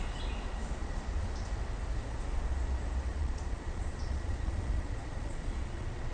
Glendale Ln, Beaufort, SC, USA - Back Porch By The Marsh
The back porch of a house which is situated right in front of some marsh land. Squirrels, songbirds, a woodpecker, and an owl are among the many sounds heard.
[Tascam DR-100mkiii & Primo EM-272 omni mics]
South Carolina, United States